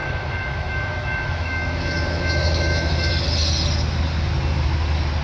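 Low, steady rumble of an approaching Norfolk Southern diesel locomotive leading a loaded coke train, growing louder about one and a half seconds in. A faint high steady tone fades out about three seconds in.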